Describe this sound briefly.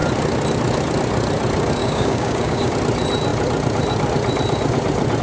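Marshall tractor engines running steadily, with a knocking beat.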